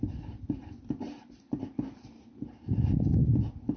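Pen writing numbers on a paper workbook page: a run of short scratching and tapping strokes, with a louder low rumble about three seconds in.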